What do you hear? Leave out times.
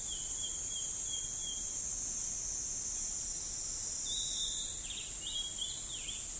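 Insects droning steadily at a high pitch, with a bird calling in short runs of notes several times.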